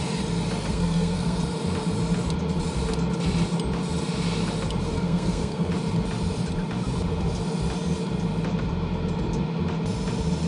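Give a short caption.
Airbrush painting setup running: a steady motor hum under the airy hiss of paint being sprayed.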